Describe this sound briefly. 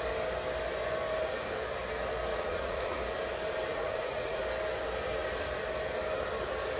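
Revlon blow dryer running steadily on low with its nozzle attachment on: a constant rush of air with a steady whine in it.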